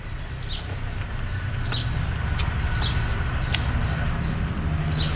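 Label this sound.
bird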